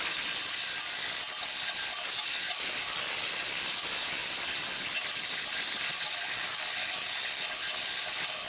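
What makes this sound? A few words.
lathe turning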